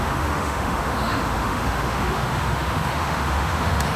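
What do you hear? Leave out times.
Shallow stream flowing over stones: a steady, gentle rush of water.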